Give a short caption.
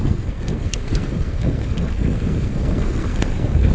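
Mountain bike riding down a rocky dirt trail: a steady rumble of tyres and wind buffeting the microphone, with many small clicks and knocks from the bike rattling over the ground.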